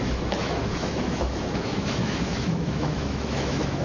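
A steady rustling hubbub of people moving about a hall, with shuffling and plastic bags being handled, and many small scattered clicks and knocks.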